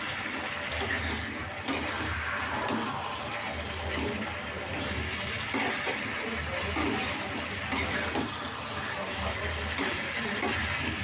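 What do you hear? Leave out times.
A metal spatula stirring and scraping around a wok, with frequent clicks against the pan, over a steady sizzle of chicken pieces, onions and capsicum frying in oil.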